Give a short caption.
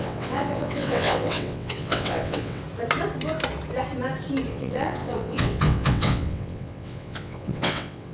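A spoon stirring in a stainless steel pressure cooker pot, clinking and knocking against the metal as potato pieces go in with chicken in a tomato sauce, over a steady sizzle.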